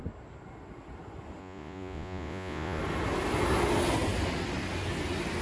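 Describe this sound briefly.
V/Line VLocity diesel multiple unit passing through the station at speed.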